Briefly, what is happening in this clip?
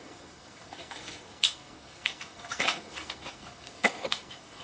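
Hands handling a Roman blind's top rail and fabric.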